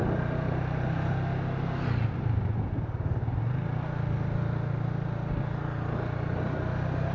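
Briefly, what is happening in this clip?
Yamaha FZ150i's single-cylinder four-stroke engine running on the move, under heavy wind rush on the microphone.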